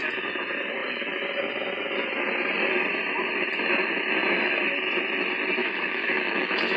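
A NOAA weather alarm-clock radio's small speaker hissing with static, growing a little louder. A few sharp clicks come near the end.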